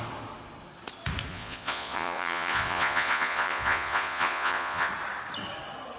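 Gym crowd cheering over a fast run of sharp claps and thumps, about five a second, after a couple of dull thuds; it dies away near the end.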